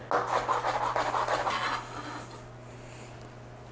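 Kitchen knife on a cutting board slicing a serrano chili: one sharp knock, then about two seconds of quiet scratchy slicing that fades out.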